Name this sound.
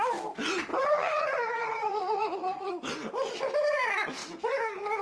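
human voice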